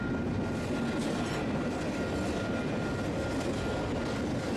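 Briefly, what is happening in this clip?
Double-stack container train's well cars rolling past close by: a steady rumble and clatter of steel wheels on rail, with a thin steady whine underneath.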